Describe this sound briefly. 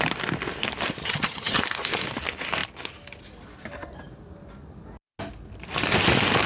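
Newspaper crinkling and rustling in bursts as miniature toy kitchen items are unwrapped, with light clinks of small steel and glass toy utensils being handled.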